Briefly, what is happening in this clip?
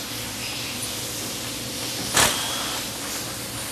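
Milwaukee Fuel cordless driver running in short bursts, spinning out the 13 mm extension-housing bolts of a Ford AOD transmission.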